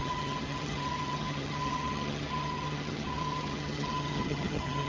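Warning alarm of a JLG 150HAX boom lift beeping at a steady pace, about one beep a second, over the low hum of the machine's engine. The low rumble grows louder near the end.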